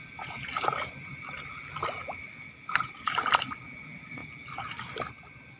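A hand sloshing and groping in shallow muddy rice-paddy water, with a few short irregular splashes and squelches.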